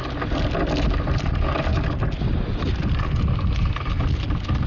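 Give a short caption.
Anchor chain rattling out over a sailboat's bow after the anchor is let go.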